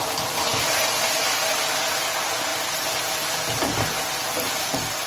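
Pressure-cooked butt (tripe) and its cooking liquid sizzling steadily in hot oil and browned onions in a karahi, the sizzle starting suddenly as it goes in. A wooden spatula stirs it, with a few soft knocks against the pan.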